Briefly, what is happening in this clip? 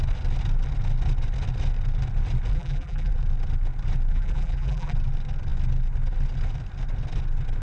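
Honda Gold Wing GL1800 motorcycle cruising at a steady speed: a continuous low rumble of engine, road and wind noise, with the loudness wavering slightly throughout.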